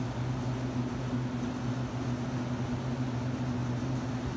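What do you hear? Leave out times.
Steady electric hum from a TRA EMU800 electric multiple unit standing at the platform, most likely its air-conditioning and auxiliary equipment, with two fixed low tones under a fan-like hiss.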